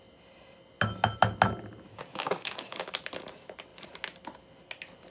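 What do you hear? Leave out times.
Thin plastic bag of egg replacer powder crinkling as it is handled, in several short bursts, with light clinks of a metal spoon against a ceramic bowl.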